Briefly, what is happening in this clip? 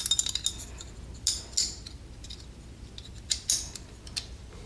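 Small sharp metallic clicks and scrapes from a Hinderer Eklipse folding knife being worked in the hand as its blade is swung closed into the handle.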